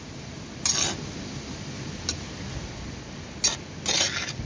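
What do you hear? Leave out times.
A metal spoon stirs and turns wet marinated beef pieces in a terracotta clay pot.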